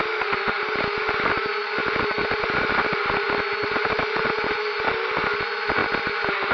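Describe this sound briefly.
Brushless motors and propellers of a ZMR250 racing quadcopter, picked up by its onboard camera: a steady whine, its pitch wavering with the throttle, under a hiss of wind and vibration.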